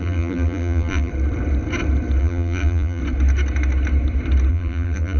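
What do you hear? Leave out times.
Wind rumbling and buffeting on the camera microphone while cycling along a road, with road noise and frequent light clicks and knocks from the ride.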